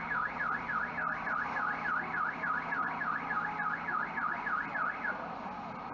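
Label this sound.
car alarm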